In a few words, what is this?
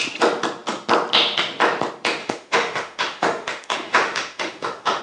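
hand patting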